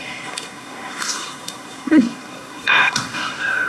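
Light clinks and a sharper clatter about three seconds in from a small plate being handled at the table, with a soft closed-mouth "mm" about two seconds in. Near the end comes a short falling whine as a toddler's runny nose is wiped with a tissue.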